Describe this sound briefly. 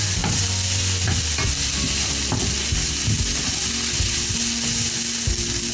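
Sliced bell peppers and onions sizzling in a frying pan, with a wooden spatula scraping and tapping against the pan as they are stirred.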